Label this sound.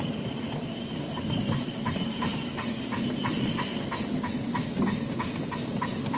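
steam locomotive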